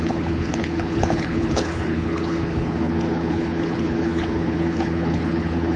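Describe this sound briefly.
A utensil stirring a thick cream cheese, spinach and artichoke stuffing in a glass bowl: soft squishing with scattered light scrapes and taps against the glass, over a steady low hum.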